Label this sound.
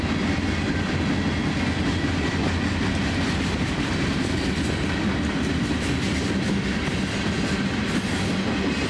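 freight train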